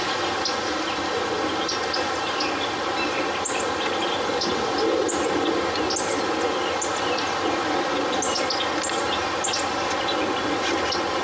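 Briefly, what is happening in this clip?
Small birds chirping: many brief, high chirps scattered irregularly, over steady low background noise.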